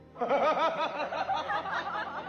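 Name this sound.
laughter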